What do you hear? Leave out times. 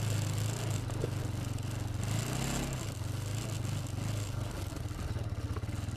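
Yamaha Bruin ATV's single-cylinder four-stroke engine running under way on a dirt trail, its pitch rising and falling with the throttle.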